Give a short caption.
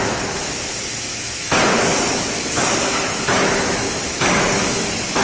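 5-tonne fully hydraulic closed-die forging hammer striking a red-hot workpiece in the die.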